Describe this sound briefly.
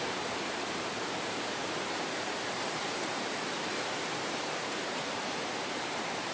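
A steady, even hiss with no distinct knocks or clicks.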